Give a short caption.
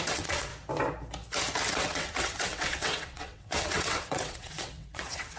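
A deck of tarot cards being shuffled by hand: quick runs of dry clicks and flicks of the cards, in several bursts with short breaks between.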